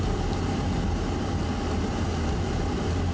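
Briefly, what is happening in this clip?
Car engine and road noise heard from inside the cabin while driving, a steady low rumble with no sudden changes.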